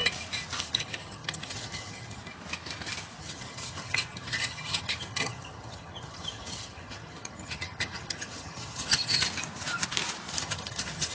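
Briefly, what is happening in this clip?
Small hand cultivator scraping and digging in clay garden soil as weeds are loosened.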